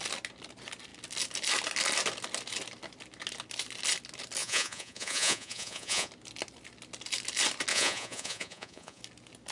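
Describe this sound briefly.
Stiff trading cards handled in stacks, slid and flicked through by hand.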